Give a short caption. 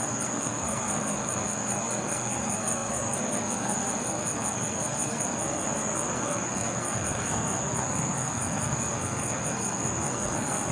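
A chorus of night insects throughout.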